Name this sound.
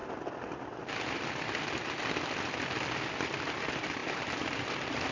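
rain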